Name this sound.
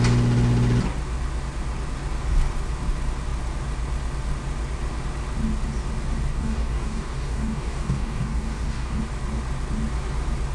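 machine hum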